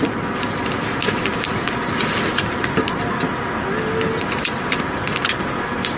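Scattered sharp clicks and light clinks of camp gear being handled, over a steady quiet outdoor background with a faint hum.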